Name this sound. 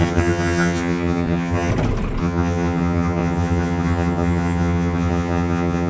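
tractor engine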